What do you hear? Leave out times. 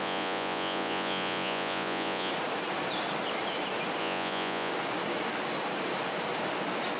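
Insects stridulating.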